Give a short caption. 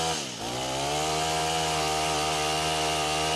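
Honda GX25 four-stroke brushcutter engine idling low.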